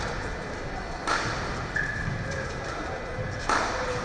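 Badminton rackets striking a shuttlecock during a doubles rally: three sharp hits, at the start, about a second in and near the end, over the steady murmur of an indoor hall.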